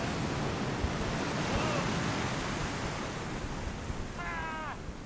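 Ocean surf breaking and washing up the beach, a steady rushing noise that swells toward the middle. Near the end a short high cry falls in pitch.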